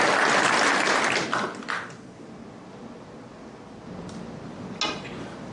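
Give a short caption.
Snooker audience applauding a shot.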